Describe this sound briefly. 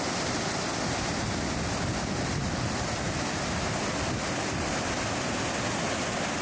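Öxará river water rushing over boulders in rapids below the Öxarárfoss waterfall: a loud, steady wash of water noise.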